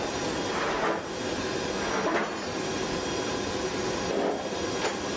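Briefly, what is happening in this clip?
Steady jet engine whine and rush from aircraft running on the flight line, with a few metallic clanks as aluminium loading-ramp sections are handled and set down.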